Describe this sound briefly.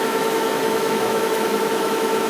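Steady machine hum with several held tones over an even hiss, unchanging throughout.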